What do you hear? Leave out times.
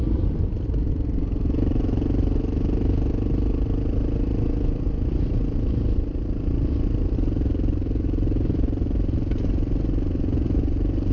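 Enduro motorcycle engine running steadily under way on a dirt track.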